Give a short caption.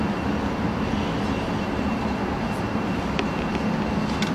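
Steady cabin noise of an Airbus A380 in flight, heard from a window seat: a constant rush of air and engines with a low hum underneath.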